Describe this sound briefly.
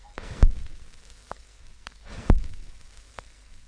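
Sparse drum hits opening a punk rock track.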